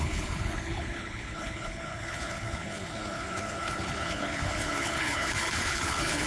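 Brushless electric RC speedboat running flat out across the water, its motor giving a steady whine that drops to a lower pitch near the end as the boat turns.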